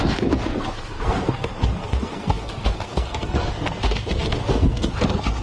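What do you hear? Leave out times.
A dog falling off a kayak into the river and splashing in the water beside it, with the kayak paddle dipping in and knocks on the plastic hull. The splashing starts suddenly and keeps on in a dense run of splashes and knocks.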